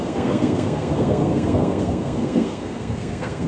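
Rolling thunder rumbling low, swelling up shortly after the start and easing off over the last second, with rain falling throughout.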